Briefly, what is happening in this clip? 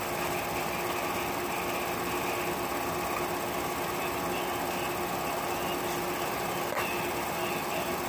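Steady hum of a window air-conditioning unit running, a constant drone with a few held tones.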